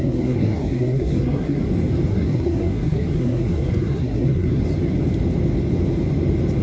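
Steady low cabin roar of a Boeing 737-800 in flight, heard from a window seat over the wing: the sound of its CFM56-7B jet engines and the air rushing past the fuselage.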